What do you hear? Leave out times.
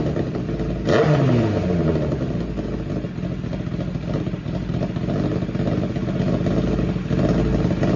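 Kawasaki Ninja ZX-9R inline-four engine breathing through an SC Project silencer, idling and revved by hand at a standstill.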